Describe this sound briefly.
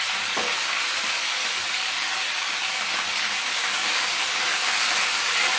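Cauliflower and potato pieces sizzling steadily as they fry in a steel kadai.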